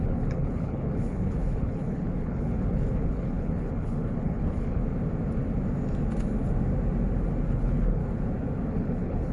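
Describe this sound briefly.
Steady engine and tyre rumble heard from inside the cabin of a car cruising along a highway.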